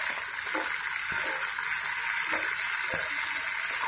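Cubed capsicum, onion and tomato sizzling steadily in hot oil in a metal kadhai as they are stirred, with a few faint knocks scattered through it.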